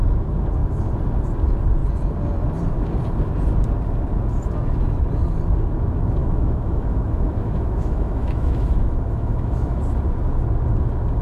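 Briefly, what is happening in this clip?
Car engine and tyre noise heard from inside the cabin while cruising on a highway: a steady low drone.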